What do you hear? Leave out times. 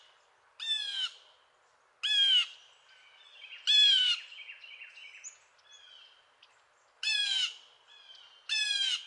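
Blue jay calling: about eighteen short, loud, repeated calls in loose groups of one to six, with fainter calling between them.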